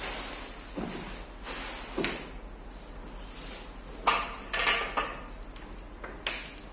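Plastic packaging rustling, then several sharp clacks and knocks as the boat's aluminium floor panels are picked up and handled, two of them close together about halfway through.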